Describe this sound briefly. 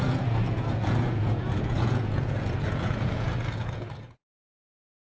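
Strictly Stock race car engines running in a steady drone as the cars drive off the track after the heat.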